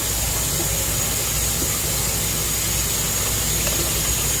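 Kitchen faucet running a steady stream of water onto a bowl in a stainless steel sink: an even hiss.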